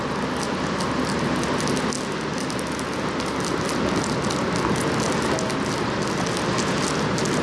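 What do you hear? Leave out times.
Steady rain, with many small drops ticking over a continuous rushing noise.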